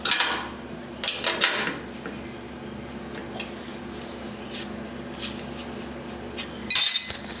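Steel wrench clinking and knocking on the skid-shoe bolts of a snowblower's auger housing as the shoes are adjusted, with a few sharp clicks early and fainter ticks after. A louder metallic clatter comes about six and a half seconds in, over a steady low hum.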